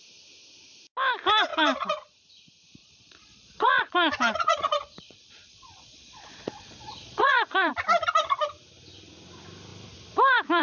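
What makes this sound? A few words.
turkey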